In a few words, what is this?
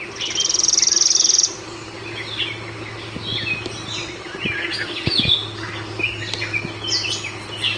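birds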